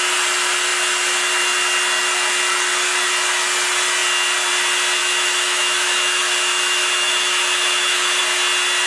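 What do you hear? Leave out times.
Proxxon MF 70 mini milling machine's spindle motor running steadily while a small cutter mills aluminium: a steady hum and high whine over a continuous hissing cutting noise.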